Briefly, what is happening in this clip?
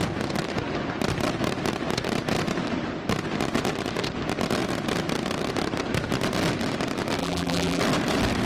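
Daytime fireworks display: salutes and firecracker volleys going off in rapid bangs and crackling.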